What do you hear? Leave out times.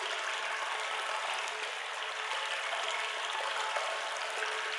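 Steady rush of water pouring into a pump-station sump as it fills, an even hiss with no low rumble.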